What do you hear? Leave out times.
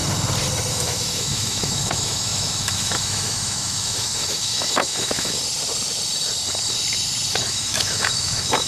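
Sparse light metallic clicks and taps from hand tools working on the open valve gear of a Subaru EN07 cylinder head, refitting valve springs and keepers.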